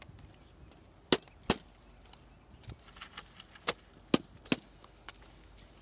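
Mallet knocking connector clips into the seams of interlocking plastic Supa-Trac matting: two sharp knocks about a second in, then three more between about three and a half and four and a half seconds in.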